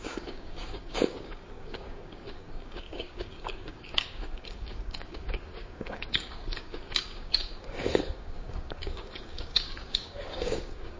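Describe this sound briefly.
A person eating close up.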